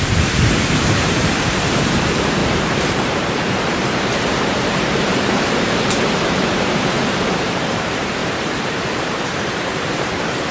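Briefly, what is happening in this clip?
Steady rush of flowing stream water, an even noise with no breaks.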